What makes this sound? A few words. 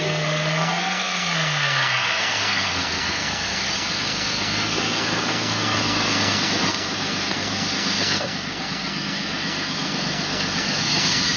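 vehicle engine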